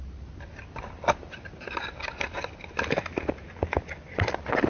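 Plastic-bagged products being handled and rummaged through: scattered light clicks and crinkles, with two sharper clicks near the end.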